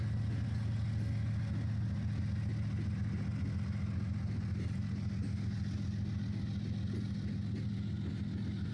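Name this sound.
diesel locomotive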